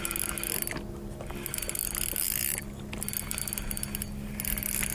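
Spinning reel being cranked to bring in a just-hooked fish: the reel's gears give a fast whirring click in four spells of about a second each, with short pauses between.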